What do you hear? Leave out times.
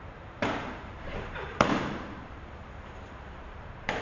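Sharp smacks of a pitched softball meeting the catcher's leather mitt and gear, each ringing on briefly.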